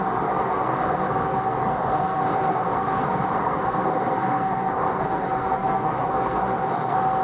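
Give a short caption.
Wakely 1240 Mobile crimper and roller mill running steadily while crimping maize.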